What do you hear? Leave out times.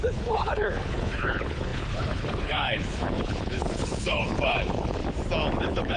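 Strong wind buffeting the camera microphone, a steady low rumble that covers everything, with short high calls from voices breaking through now and then.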